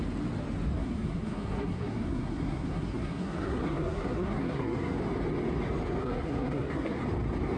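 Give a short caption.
High-output gas wok burners running with a steady roar under the range hood.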